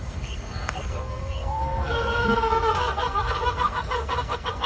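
Chicken clucking: from about one and a half seconds in, a short call and then a rapid run of clucks, several a second, over a low rumble.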